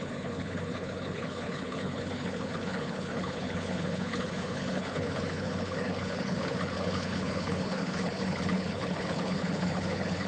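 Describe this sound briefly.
Kubota rice combine harvester's diesel engine running steadily under load as it cuts and threshes rice, with a steady deep drone.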